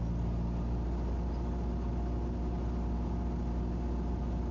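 Cessna 172's engine and propeller droning steadily inside the cabin, throttled back for the descent in the landing pattern.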